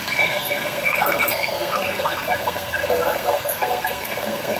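Jaggery syrup boiling in a pan, heard faintly as soft bubbling with scattered small pops.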